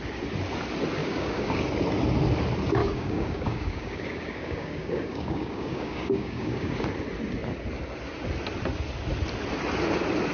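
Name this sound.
boat engine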